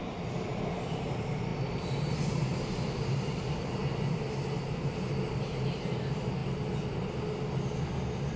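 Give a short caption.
Bombardier Movia C951 metro train running, heard from inside the carriage.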